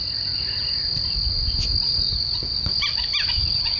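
A steady, high-pitched insect trill drones on without a break, with a few short chirps about three seconds in.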